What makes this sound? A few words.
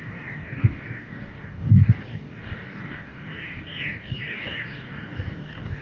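crow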